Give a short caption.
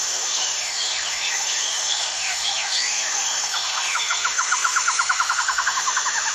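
Forest ambience: a steady, high insect drone.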